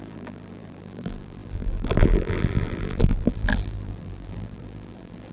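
Handling noise: a few light clicks and knocks of plastic 3D-printed figures being set down and posed on a desk, over a low rumble, between about one and three and a half seconds in. A faint steady hum lies under the rest.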